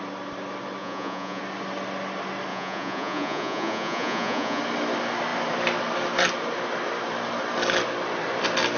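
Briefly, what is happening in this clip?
LABINS Vortex high-shear mixer running steadily, its electric motor humming as it disperses CMC in a bucket of liquid.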